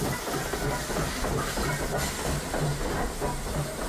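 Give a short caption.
Steam locomotive No. 2023 chuffing with steam hissing, an even rhythm of exhaust beats that grows steadily louder as the engine approaches and passes close by.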